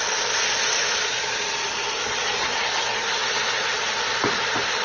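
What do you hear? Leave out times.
Food frying in a pan, a steady sizzle, with a few sharp clicks from a utensil against the pan.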